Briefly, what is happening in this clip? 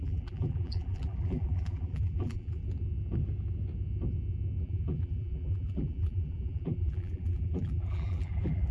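Small metallic clicks and ticks of a screwdriver driving the screws back into a brass CCL spring-latch cabinet lock, the lock being reassembled after rekeying. All of it sits over a steady low rumble.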